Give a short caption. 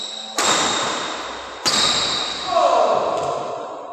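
Badminton rally in a sports hall: racket strikes on the shuttlecock.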